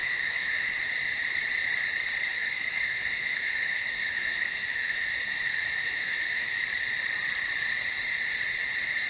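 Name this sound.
insects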